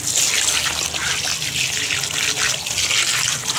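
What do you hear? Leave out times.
Water running from a garden hose, trickling and splashing onto soil and plants as they are watered.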